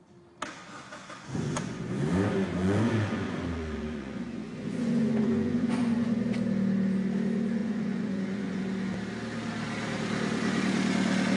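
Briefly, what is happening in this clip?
Mazda 626 GF's 1.8-litre FP four-cylinder petrol engine being started.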